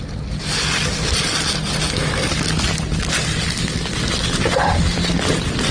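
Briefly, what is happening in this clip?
Dry leaf litter and twigs rustling and crackling, as someone moves through forest undergrowth.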